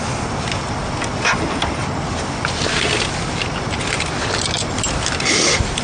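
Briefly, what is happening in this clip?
Small clicks and rattles of thin wires and a blue plastic wire connector being handled and fitted by hand.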